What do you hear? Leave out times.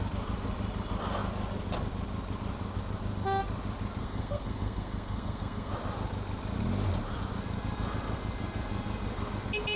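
Benelli TRK 502X's 500 cc parallel-twin engine idling steadily in stopped traffic.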